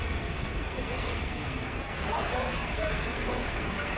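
Urban street ambience: a steady low rumble of road traffic, with faint voices of people talking nearby in the middle stretch.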